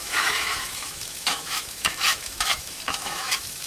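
Garlic cloves sizzling in olive oil in a skillet, with a metal spatula stirring and scraping in the pan, giving a string of sharp clicks and scrapes over the steady hiss.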